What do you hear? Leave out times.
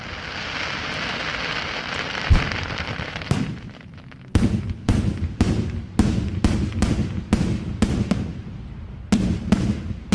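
Daytime aerial fireworks.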